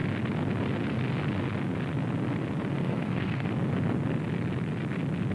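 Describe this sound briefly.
A jet bomber's engines at takeoff power as it runs down the runway and lifts off: a steady, even rushing noise with no change in pitch.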